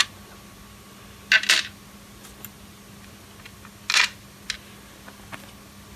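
Short plastic clicks and knocks as a hoverboard's shell cover is handled and fitted back over its exposed battery pack and circuit board: a click at the start, a double knock about one and a half seconds in, and a sharper knock about four seconds in, with a few faint ticks between.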